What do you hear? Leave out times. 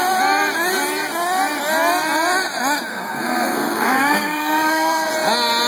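Small 4.1 cc glow-plug nitro engines of Reely Overheater 4.1 RC buggies running at high revs. Their pitch rises and falls over and over as the throttle is worked, with more than one engine note overlapping.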